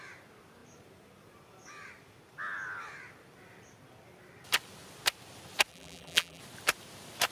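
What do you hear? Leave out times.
A long stone pestle pounding in a stone mortar.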